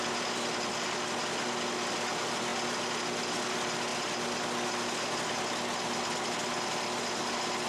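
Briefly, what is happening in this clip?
12-inch Atlas/Craftsman metal lathe running steadily while its tool cuts a 3-degree taper along aluminum bar stock. It makes an even hum with a few held tones over a hiss.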